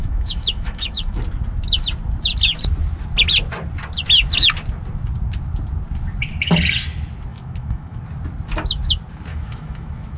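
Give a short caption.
A small flock of young chickens clucking and peeping close by, short high calls scattered throughout, with a few sharp knocks over a steady low rumble.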